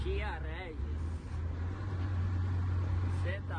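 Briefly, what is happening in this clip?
Truck diesel engine heard inside the cab, running under load with a steady low drone while accelerating.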